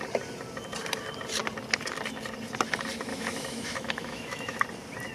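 Scattered sharp crackles of a military ration's plastic fruit-sauce pouch being handled and opened.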